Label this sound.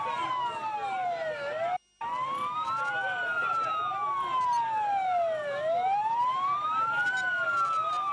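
police siren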